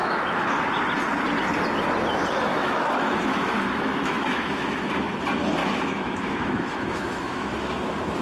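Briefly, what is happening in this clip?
Mixed freight train of sliding-wall and tank wagons rolling out, the wagons rumbling and knocking over the rails.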